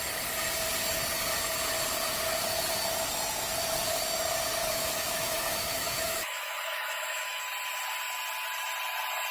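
Multi-disc floor sanding machine running on a parquet floor: a steady grinding hiss with a faint whine. About two-thirds of the way through the sound changes abruptly to a thinner hiss with a different whine.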